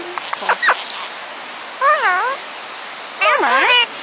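Indian ringneck parakeets talking in mimicked human voices: a few quick, sharp squeaks about half a second in, then a wavering 'oh' near the middle, and a louder, falling, wavering 'oh' near the end.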